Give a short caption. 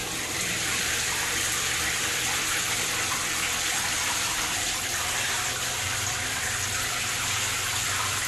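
Tap water running steadily into a bathtub, an even rushing sound.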